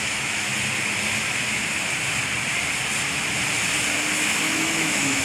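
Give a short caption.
Steady street traffic, tyres hissing on the wet road.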